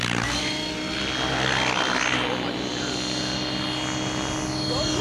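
Gaui X7 electric radio-controlled helicopter in flight: the steady hum of its rotor with a thin high whine from the motor and drive. A brief loud burst of noise comes just after the start.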